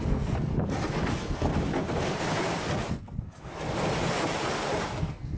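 Plastic hull of a Tucktec folding kayak scraping and rushing over beach sand as it is dragged toward the water, a loud rasping noise that stops briefly about three seconds in and fades near the end.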